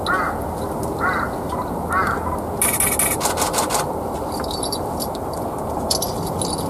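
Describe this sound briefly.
An eastern buzzard feeding in dry reeds.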